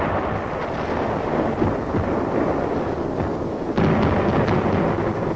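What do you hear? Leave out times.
Self-propelled 155 mm guns firing: about six heavy blasts, each a sharp report trailing off in a long rumble.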